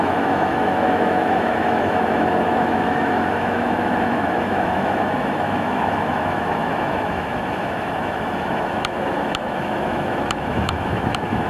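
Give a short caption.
An engine running steadily.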